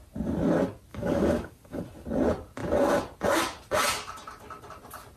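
Palette knife scraping and dragging across wet oil paint on a primed canvas in a series of short strokes, about two a second, as it cuts in the ridge lines of mountains. The strokes stop about four seconds in.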